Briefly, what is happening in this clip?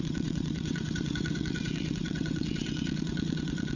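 Kubota two-wheel walking tractor's single-cylinder diesel engine running steadily as it ploughs a dry field on cage wheels. It grows fainter as the tractor moves away.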